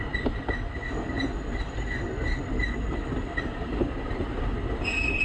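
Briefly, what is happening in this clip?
Narrow-gauge Alishan Forest Railway train running, heard from the cab: a steady rumble with frequent clicks of the wheels on the track.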